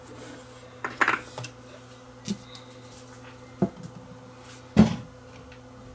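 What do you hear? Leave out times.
Irregular clicks and knocks of a reel-to-reel tape deck's metal top panel and small parts being handled and seated back in place during reassembly, over a faint steady hum.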